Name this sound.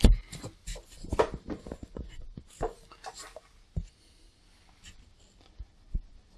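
paint roller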